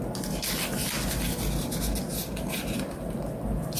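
A sheet of colored origami paper being folded and creased by hand: soft, brief rustles and crinkles of paper a few times.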